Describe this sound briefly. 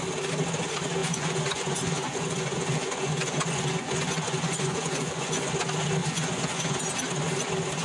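Belt-driven vertical machine spindle running with a steady hum, its cutter working a clamped iron casting, with a fine crackle of metal being cut.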